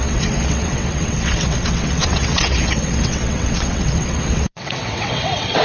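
Outdoor garden ambience with a steady high insect drone and a few sharp clicks. After a sudden cut near the end, a long-handled broom scrapes once across the earthen ground of a doorstep.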